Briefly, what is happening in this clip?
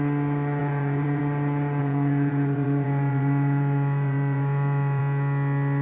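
Electric motor and propeller of a small RC flying wing whining in flight.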